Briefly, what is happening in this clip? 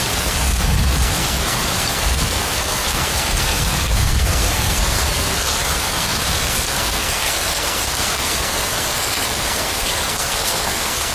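Steady rain hiss with rolls of low thunder.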